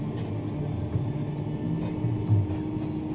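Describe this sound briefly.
Isuzu NQR medium bus heard from inside while on the move: its diesel engine running steadily under road noise, with a few short knocks from the body going over bumps.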